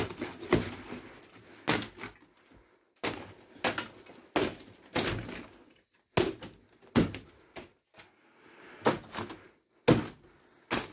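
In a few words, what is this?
hammer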